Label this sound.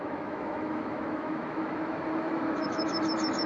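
electric train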